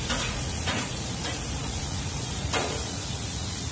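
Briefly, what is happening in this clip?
Sliced steak, peppers and onions sizzling on a flat-top griddle, with a metal spatula scraping and clacking against the griddle about a dozen times, irregularly.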